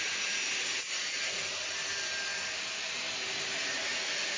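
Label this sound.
machinery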